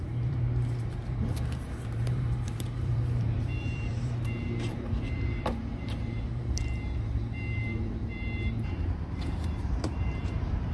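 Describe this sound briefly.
A low, steady motor-vehicle engine rumble runs on, with scattered small clicks of steel pliers on a plastic drain fitting.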